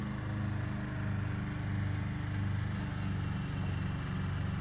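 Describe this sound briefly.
Ride-on lawn mower's small engine running steadily.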